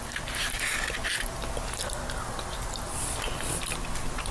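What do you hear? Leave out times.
Close-up chewing of a spoonful of red beans and rice, with scattered short clicks.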